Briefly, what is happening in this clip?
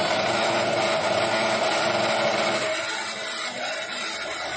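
Electric mixer grinder running with its steel jar, grinding raw peanuts and dried fish into chutney.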